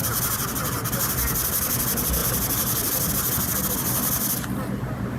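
Coloured pencil shading on paper: a faint, rapid scratching of back-and-forth strokes that eases off about four and a half seconds in. A short tap comes near the end.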